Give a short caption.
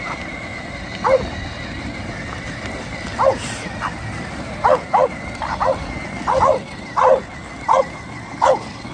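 Bulldog giving short, sharp barks and yips at irregular intervals, often two or three close together.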